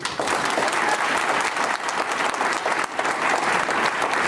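Audience applauding: many hands clapping at once, breaking out abruptly and holding steady.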